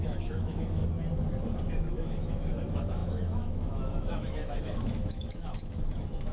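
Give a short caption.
Interior of a New Flyer D40LF transit bus underway, its Cummins ISL diesel running with a steady low rumble under road noise.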